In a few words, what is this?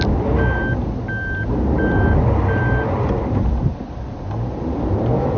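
reversing beeper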